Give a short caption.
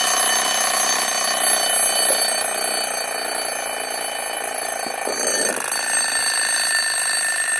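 Sabre wind-up alarm clock.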